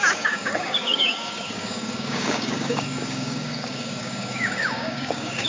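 Outdoor ambience of small birds chirping and whistling on and off. A low drawn-out drone is heard for about two seconds in the middle.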